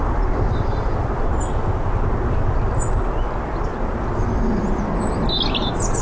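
Low steady outdoor rumble with small birds chirping faintly: single high chirps about one and a half and two and a half seconds in, and a quick run of chirps around five and a half seconds in.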